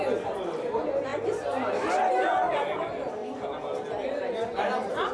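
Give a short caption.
Indistinct chatter of several people talking over one another.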